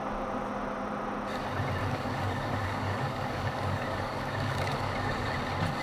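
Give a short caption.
Monarch engine lathe running steadily while its tool turns a 4140 steel washer blank.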